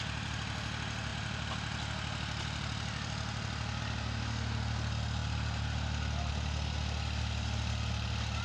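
A steady low engine drone that grows louder about four and a half seconds in.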